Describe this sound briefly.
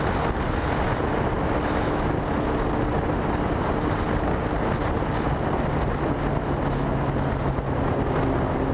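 A motor running without a break under a heavy rushing noise.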